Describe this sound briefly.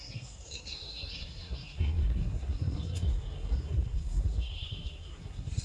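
Many small birds chirping and trilling over a deep rumble.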